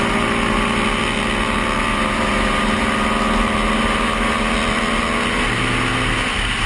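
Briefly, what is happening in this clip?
A 1972 Honda CB350's air-cooled parallel-twin engine running hard under racing load, its note rising and falling a little, over steady wind rush on a helmet-mounted microphone. The engine is one that the rider says will not rev over about 8,500 rpm.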